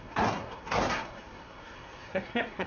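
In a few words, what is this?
seized engine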